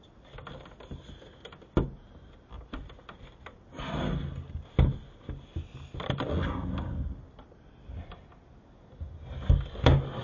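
Handling noise from a metal-cased video entertainment unit being turned over, set down and slid on a wooden tabletop: a series of sharp knocks with scraping and rustling between them, the loudest knocks near the end.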